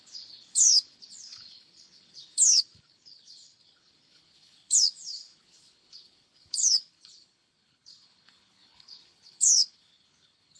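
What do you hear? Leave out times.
Female white-eye (pleci) calling.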